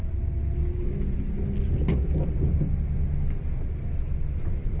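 Coach bus travelling at road speed on a wet highway, heard from inside the cabin: a steady low rumble of engine and tyres, with a single sharp knock about two seconds in.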